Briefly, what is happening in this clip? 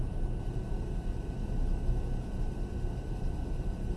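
Pencil shading on paper, soft uneven rubbing strokes, over a steady low rumble of background noise.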